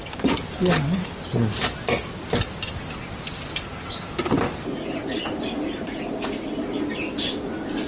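A small metal hand rake scrapes and knocks through a bonsai's root ball, with loose soil falling away: a string of sharp clicks and scrapes over the first half. About halfway in, a steady low hum takes over.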